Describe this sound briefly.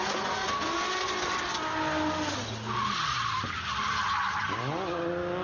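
800 hp turbocharged BMW E36 drift car at full throttle, its engine revving up again and again with deep dips in revs between slides, and its rear tyres squealing as it drifts.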